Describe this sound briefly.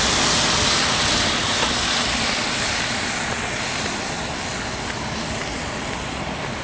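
Road traffic on a wet road.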